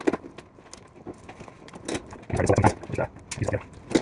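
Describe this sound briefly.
Irregular clicks, taps and rattles of hands working a fridge's plastic wiring loom and polyethylene water-dispenser hose at the bottom of the freezer door.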